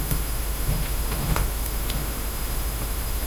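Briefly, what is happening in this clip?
A few faint, scattered clicks of a computer keyboard and mouse as lines of code are copied and pasted, over a steady low electrical hum.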